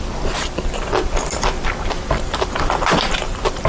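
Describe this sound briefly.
Close-miked chewing of a mouthful of black bean instant noodles.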